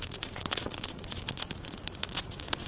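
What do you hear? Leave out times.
Small kindling flames in pine needles and thin twigs crackling, with irregular sharp snaps and pops over a steady hiss; the damp kindling never catches into a proper campfire.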